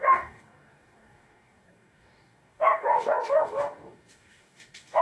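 A dog barking in short bouts: two barks at the start, a quick run of barks about two and a half seconds in, and a couple more near the end.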